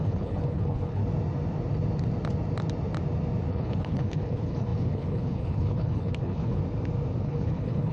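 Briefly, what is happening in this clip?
Steady airliner cabin noise on the approach to landing: a low drone of the wing-mounted jet engines and rushing air, with a faint steady tone running through it and scattered small clicks.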